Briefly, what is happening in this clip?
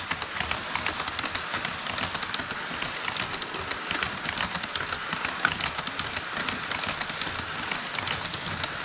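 HO scale model trains running through a model truss bridge.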